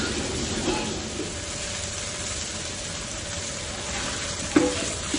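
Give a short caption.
Pomfret steaks sizzling in shallow oil in a flat metal pan.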